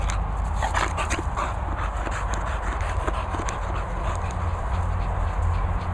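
A dog's short vocal sounds close to the microphone, clustered about half a second in, over a steady low rumble.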